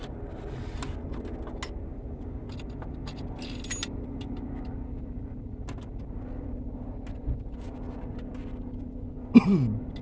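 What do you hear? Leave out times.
Hand tools and metal parts clinking and tapping during an alternator install, over a steady low hum.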